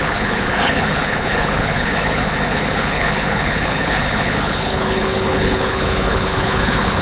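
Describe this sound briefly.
Large diesel generator set starting.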